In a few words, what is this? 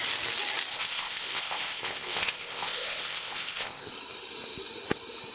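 frying food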